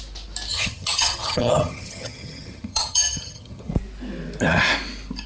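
Spoon clinking and scraping against a ceramic bowl as ice cream is eaten in a hurry: a few sharp separate clinks, with a short grunt about one and a half seconds in.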